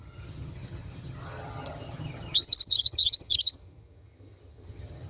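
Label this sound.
minivet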